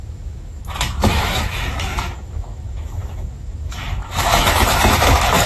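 Sony aibo robot dog's leg motors whirring and its paws clicking on a wooden floor as it starts to walk. The sound is faint at first, then from about four seconds in becomes a quick, steady run of small clicks over the motor noise, growing louder.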